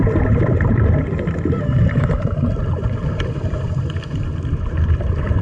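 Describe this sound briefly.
Underwater sound as heard through a dive camera's housing.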